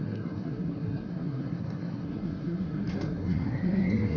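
Jet engines of an Airbus A320-family airliner at takeoff power, heard from inside the cabin during the takeoff roll. A steady deep rumble carries a thin whine that starts rising in pitch about three seconds in, and the sound grows louder toward the end.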